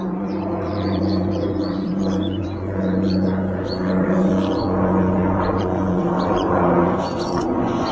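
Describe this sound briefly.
Small birds chirping and singing.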